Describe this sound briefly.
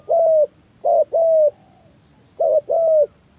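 Spotted dove cooing: a long, regular run of low coos grouped in twos and threes.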